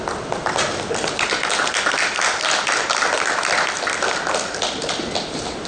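Audience applauding. The claps build up about half a second in and thin out near the end.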